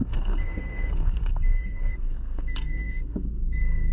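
A Suzuki car's in-cabin warning beeper sounds a steady beep, each about half a second long, about once a second, while the car is being parked. Under it the engine runs with a low steady hum.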